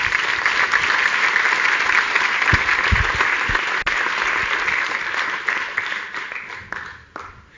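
Audience applauding: steady, dense clapping that dies away near the end.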